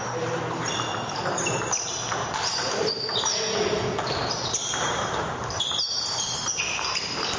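Table tennis balls ticking off bats and the table in rallies, several quick clicks a second, with more from neighbouring tables, over a murmur of voices.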